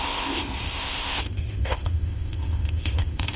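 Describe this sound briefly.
DeWalt cordless screwdriver with a string-winder bit spinning a Telecaster's tuning pegs to unwind the strings.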